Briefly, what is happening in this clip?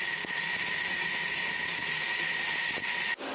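Daewoo Puma 10HC CNC lathe turning a part under flood coolant: a steady high whine over the hiss of the coolant spray.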